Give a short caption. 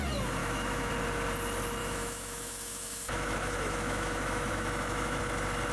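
Portable air compressor's engine running steadily, a constant mechanical hum with a steady whine.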